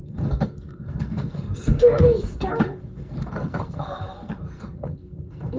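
Spoon clinking against a mug while stirring creamer into tea, a few light clinks near the start, then short vocal sounds.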